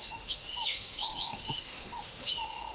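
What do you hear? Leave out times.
Bush ambience of insects chirping in steady, fast-pulsing trills.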